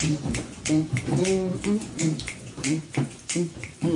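Fingers snapping in a steady rhythm, about three snaps a second, with a voice humming along without words.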